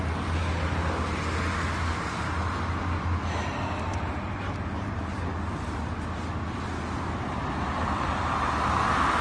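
Steady road traffic noise, with a car passing and growing louder near the end.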